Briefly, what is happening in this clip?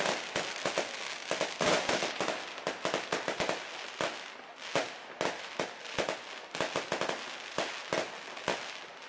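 Fireworks display: aerial shells bursting in a rapid, unbroken run of sharp bangs and crackling.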